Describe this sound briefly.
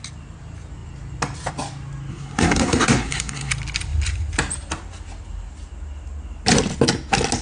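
Die-cast toy cars being set down and pushed across a corrugated plastic board and a foam ledge.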